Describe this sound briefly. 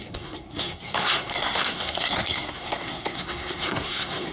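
Clear plastic envelope in a small ring binder crinkling as a banknote is handled and slid into it, with scattered light clicks.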